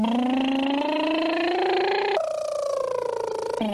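A young woman's voice doing a vocal warm-up exercise: one long held note that slides slowly upward, then, a little past halfway, switches abruptly to a higher note held with a slight downward drift.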